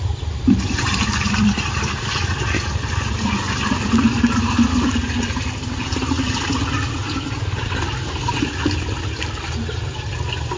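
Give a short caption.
Water poured from a bucket into a plastic watering can.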